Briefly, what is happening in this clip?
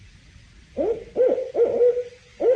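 An owl hooting in several short groups of hoots.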